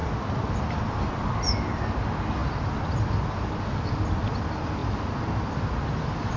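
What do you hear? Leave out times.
Outdoor background ambience: a steady low rumble with a few brief high chirps.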